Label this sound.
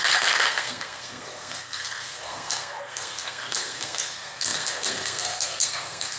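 spray can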